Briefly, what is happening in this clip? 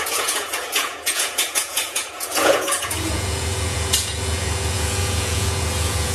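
Small stamped steel parts clinking and rattling in quick, uneven knocks.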